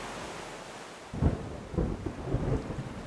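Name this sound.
thunderstorm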